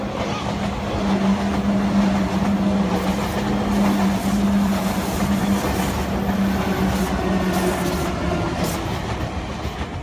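Sotetsu 8000 series electric train passing over a level crossing without stopping: a rush of wheel and rail noise with clacks over the rail joints, building as it arrives and fading away near the end as the last car clears. The crossing warning bell rings steadily through the pass and stops near the end.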